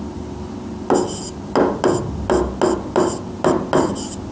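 A pen writing, faint: a string of about nine short taps and strokes against the writing surface, spread over the last three and a half seconds.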